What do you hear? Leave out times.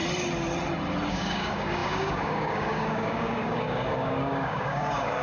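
Several drift cars' engines running hard together, their pitches rising and falling as the drivers work the throttle through a tandem drift, over a steady rush of sliding-tyre noise.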